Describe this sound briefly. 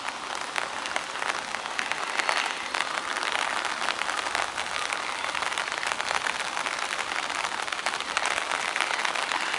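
Steady rain pattering, a dense crackle of fine drops without a break.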